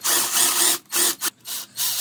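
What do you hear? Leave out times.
Drill boring into the edge of a hardwood table frame with a spade bit, running in bursts with short pauses between them.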